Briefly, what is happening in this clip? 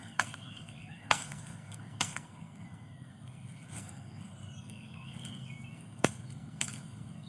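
Machete chopping woody stems and vines in undergrowth.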